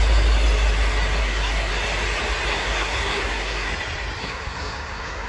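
A V/Line locomotive-hauled passenger train passes on the track and recedes: its carriages' wheels run over the rails with a deep rumble and rushing noise that fades steadily over the few seconds.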